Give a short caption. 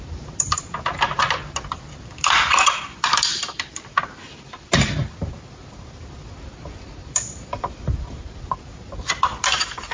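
Handling noise from a diecast metal Maserati race-car scale model being turned in the hands: irregular small clicks and taps of its metal and plastic parts.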